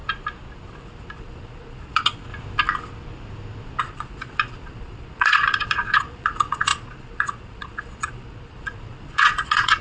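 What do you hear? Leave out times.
Small plastic toy bus handled and turned over in the hands: scattered light clicks and taps of plastic.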